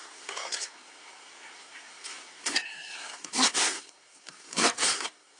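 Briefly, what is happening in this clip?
Irregular scraping and rubbing strokes, some single and some in quick runs of several.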